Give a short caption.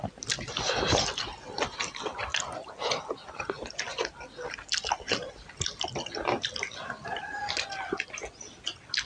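Several people chewing mouthfuls of chicken gizzard curry and rice eaten by hand, heard as a run of irregular short clicks.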